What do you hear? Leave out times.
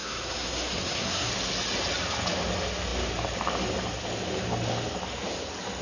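Chicken pieces frying in an aluminium kadai with ginger-garlic paste, a steady sizzle.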